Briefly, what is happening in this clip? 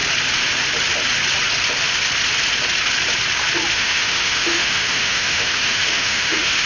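Small waterfall splashing steadily: an even, unbroken rush of falling water.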